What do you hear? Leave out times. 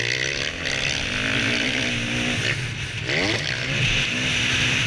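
Motocross bike engine ridden hard on a dirt track, revving up and down repeatedly through the throttle and gear changes, heard from a helmet-mounted camera with wind noise over the microphone.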